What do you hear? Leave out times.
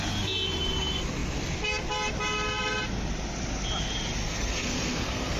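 Car horns honking in a series of short toots.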